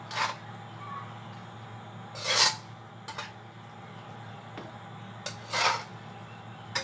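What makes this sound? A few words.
spatula and pan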